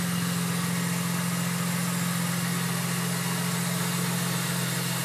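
BMW Z4 M's S54 straight-six, fitted with a VT2-500 supercharger, idling steadily after a cold start, with no revs.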